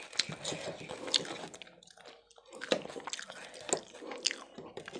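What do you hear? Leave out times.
Close-miked chewing and biting of chicken kosha curry and toasted brown bread, with many sharp wet mouth clicks.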